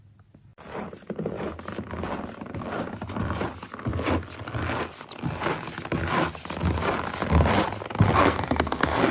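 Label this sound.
footsteps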